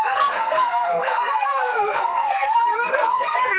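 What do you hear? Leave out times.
Dog howling like a wolf, long wavering howls one after another with hardly a break.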